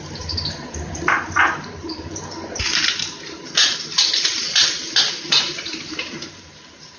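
Chopped garlic sizzling in hot oil in a stainless steel wok, with a metal spatula scraping and knocking against the pan about eight times. The sizzle fades and the stirring stops near the end.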